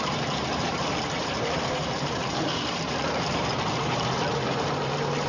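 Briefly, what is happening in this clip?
Engine of a first-generation Chevrolet Camaro drag car idling steadily and loudly.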